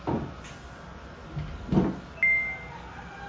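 A small round table being moved into place: its legs knock and bump against the floor three times. A short high ping sounds about three-quarters of the way through.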